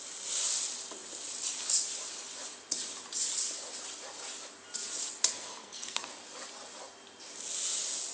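Sesame seeds pouring into a nonstick pan of melted sugar with a hissing rustle, once just after the start and again near the end. Between the pours a wooden spoon stirs the seeds, with a few sharp clicks against the pan.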